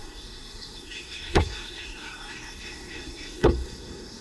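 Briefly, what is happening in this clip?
An axe chopping into a fallen log.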